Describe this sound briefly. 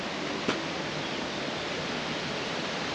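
Steady rush of running water.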